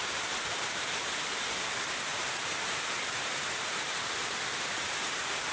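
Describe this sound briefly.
Water from an overflowing reservoir cascading over the crest of a stone dam and down its stepped masonry face: a steady, heavy rush of falling water.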